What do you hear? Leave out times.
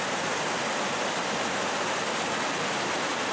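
Swollen, muddy river in flood, rushing steadily over rapids.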